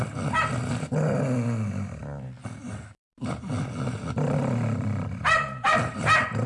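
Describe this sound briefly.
Fierce dog growling, with deep sliding growls and a quick run of sharp barks.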